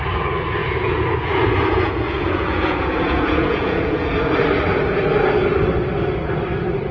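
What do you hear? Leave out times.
Twin jet engines of a Boeing 737 at climb power just after takeoff.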